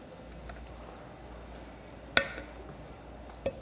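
Forks clinking against dinner plates while eating: one sharp clink about two and a half seconds in and a lighter one about a second later, over quiet room tone.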